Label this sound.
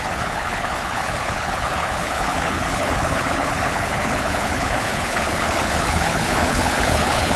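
stream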